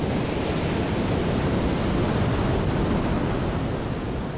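Ocean surf: waves breaking and washing up on a beach, a steady rushing noise.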